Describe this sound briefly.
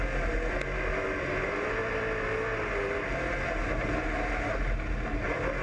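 Dirt-track race car engine heard from inside the cockpit at racing speed, its pitch rising and falling over and over as the throttle is opened and lifted.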